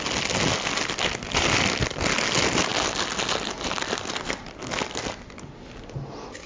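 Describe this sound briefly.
Piping bag crinkling and rustling as buttercream is filled into it.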